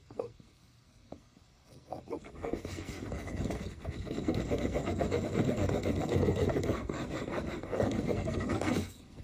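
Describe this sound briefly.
Hand rubbing and rasping strokes in leatherwork.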